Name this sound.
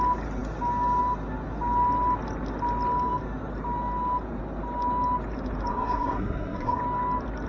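excavator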